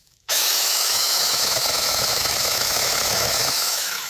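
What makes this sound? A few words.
chainsaw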